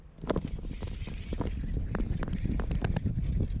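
Wind rumbling on an action camera's microphone, starting about half a second in, with irregular sharp clicks and knocks over it as a spinning reel is cranked on a hooked fish.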